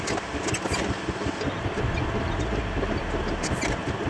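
Creality Ender 3 S1 Pro 3D printer's stepper motors running as the bed and print head move between probe points during automatic mesh bed levelling, with several sharp clicks from the BLTouch probe pin.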